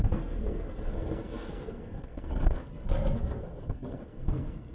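Riding noise from a Honda ADV 160 scooter on the move: wind buffeting the microphone over engine and road noise, loud at first and easing over the first two seconds, with a swell about three seconds in.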